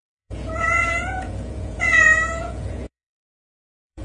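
A domestic cat meowing twice, the two meows about a second and a half apart, cut off abruptly.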